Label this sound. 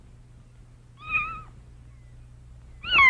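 cat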